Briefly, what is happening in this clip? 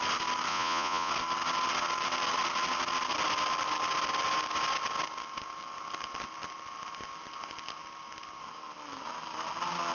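Honda CB500 parallel-twin race engine running at high revs under wind rush on the onboard microphone, its pitch climbing slowly.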